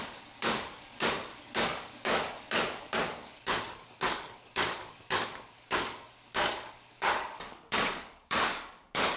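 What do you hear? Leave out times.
Hammering.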